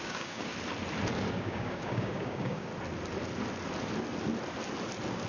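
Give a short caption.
Thunderstorm: steady rain falling with thunder rumbling through it, swelling a few times.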